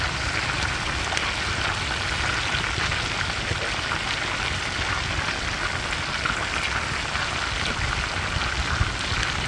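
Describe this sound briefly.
Smoked homemade sausage frying in a pan of fat over a campfire, sizzling steadily.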